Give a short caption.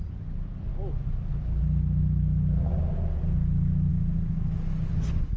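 Car engine running steadily at low revs with a low hum.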